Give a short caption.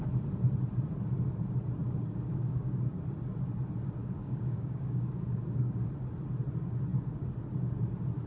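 Steady low rumble of road and engine noise inside the cabin of a BMW 335i Gran Turismo cruising at motorway speed.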